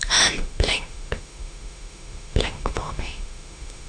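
A woman whispering softly and breathily, with a few sharp clicks between the whispers.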